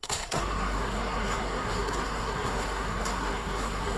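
Two sharp clicks, then a Jeep Wrangler's engine idling with a steady, even hum.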